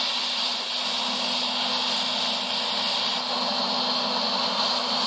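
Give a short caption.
Dassault Falcon 7X's three Pratt & Whitney PW307A turbofan engines running at taxi power as the jet rolls past: a steady whine over a rushing hiss.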